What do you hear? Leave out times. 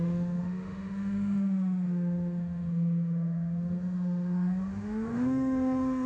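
Snowmobile engine running hard under load in deep snow.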